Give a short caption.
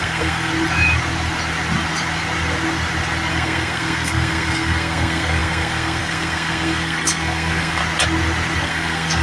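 Steady low background hum with a few light clicks.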